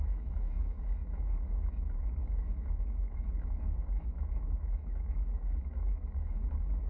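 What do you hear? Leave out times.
Wind buffeting the microphone of a camera mounted on a moving road bicycle: a steady, loud low rumble.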